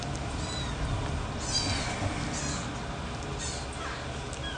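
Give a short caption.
Very young bottle-fed kittens mewing: repeated short, high-pitched cries that fall in pitch.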